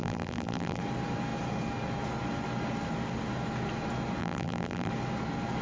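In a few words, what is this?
fire engine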